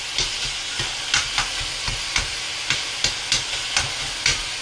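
Crumbled sausage frying in a skillet with a steady sizzle while a utensil stirs it, knocking and scraping against the pan about nine times.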